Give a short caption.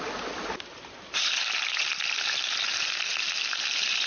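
Steady hiss of cooking in a clay pot over a wood fire. After a short break, banana-stem pieces sizzle loudly and steadily in the hot pot.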